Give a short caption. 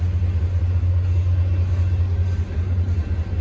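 Cars of a Union Pacific manifest freight train rolling past close by, a loud, steady low rumble of steel wheels on rail.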